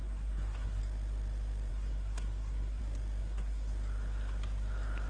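Steady low electrical hum and hiss of a desktop microphone's background noise, with a few faint, scattered clicks.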